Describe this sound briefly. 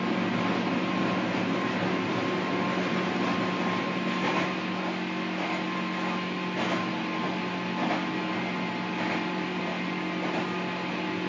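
Inside the motor car of a 103-1500 series electric train (KuMoHa 103-1512) while it is running: steady traction-motor and gear hum.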